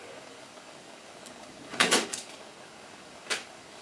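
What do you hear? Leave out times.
Plastic mains plugs and cords being handled on a desk.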